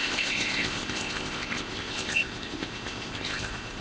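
A forest stream running steadily, heard as a continuous rushing hiss, with a few faint light clicks from handling.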